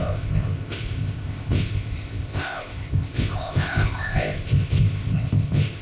Beitou District, Taipei - Traditional temple festivals
Traditional temple festivals, Firework, Binaural recordings, Sony PCM D50 + Soundman OKM II
Beitou District, Taipei City, Taiwan, 20 October 2013